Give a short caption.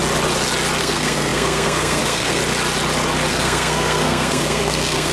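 Engine of the Power King stump grinder rig running steadily at an even level, with no pauses or changes in speed.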